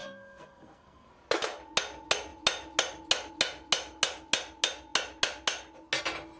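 Hand hammer striking a red-hot half-inch square iron bar over the anvil horn, forging the sides of a drifted slot to shape. Even blows come about three a second, each with a ringing note from the anvil, then a few slower blows near the end.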